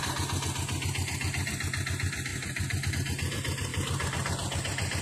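Small single-cylinder vehicle engine running at idle, with a rapid, even beat.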